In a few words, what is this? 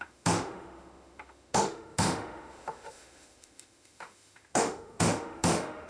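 hammer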